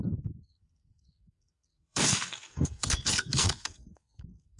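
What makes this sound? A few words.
rifle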